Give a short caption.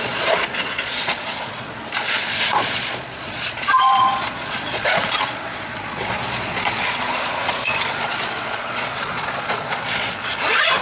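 Scattered clicks and knocks.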